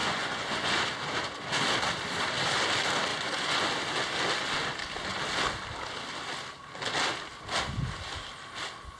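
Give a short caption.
Blue plastic tarp being shaken out and spread on the ground.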